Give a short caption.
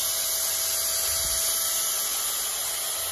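Makita GA4030 angle grinder running free with no disc fitted: a steady whir and hiss with a faint steady whine.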